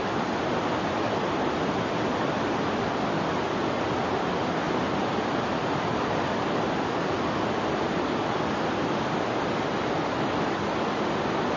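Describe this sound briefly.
Steady, even rushing noise with no distinct events, of the kind made by running water.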